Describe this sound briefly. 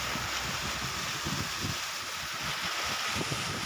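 Steady rushing noise of a moving vehicle, with wind buffeting the microphone at an open side window.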